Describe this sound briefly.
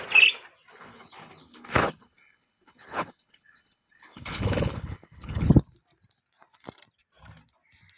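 Budgies flapping their wings in about six short bursts, with a few high chirps in between.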